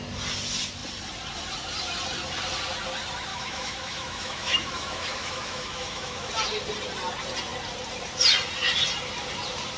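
Steady running noise of milking-shed machinery with a faint constant hum. Short high squeals cut in a few times, near five, near seven, and loudest at about eight and a half seconds.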